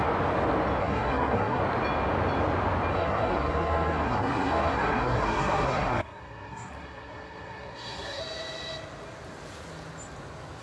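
Regio Nova class 814 diesel railcar running on the track: a loud, steady rumble of engine and wheels with a low hum, cut off abruptly about six seconds in. After that it is much quieter, and about two seconds later a brief, distant train horn sounds.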